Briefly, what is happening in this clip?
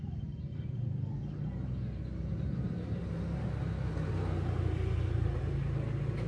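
Low rumble growing steadily louder.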